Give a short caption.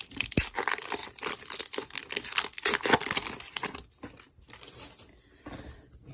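Foil wrapper of a trading-card pack being torn open and crinkled by hand.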